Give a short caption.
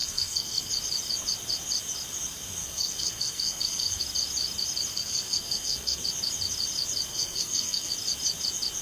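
Night insects chorusing.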